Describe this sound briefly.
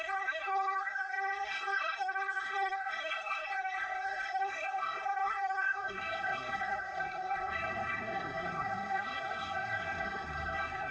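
Italian fire engine's siren sounding continuously: a loud steady pitched tone broken by brief, regularly repeating blips.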